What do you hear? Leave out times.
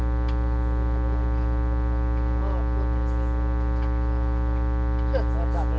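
Loud steady electrical mains hum, a buzz with many evenly spaced overtones, on the webcam recording.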